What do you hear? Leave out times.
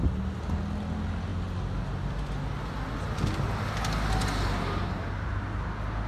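City street traffic: cars and other motor vehicles driving along the road, under a steady low engine hum.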